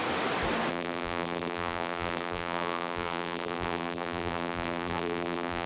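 Steady roar of a 77-foot waterfall, the Great Falls of the Passaic River, pouring into the rocky gorge. Gusts of wind bump the microphone now and then.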